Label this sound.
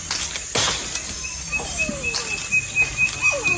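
leaf stalk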